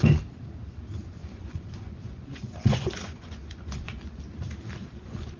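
A wooden rolling pin knocks sharply once just after the start, then rolls over a slice of bread with faint rubbing and light taps.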